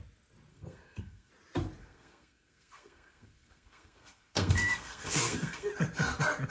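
Soft knocks of clothes and hands against a front-loading washing machine's drum and door, then a sudden thump about four and a half seconds in, followed by laughter and breathy giggling.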